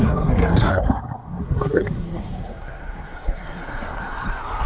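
Underwater audio of a scuba diver breathing out through the regulator, the bubbles gurgling loudest in the first second, with scattered clicks and knocks from the spear gear and the fish on the shaft.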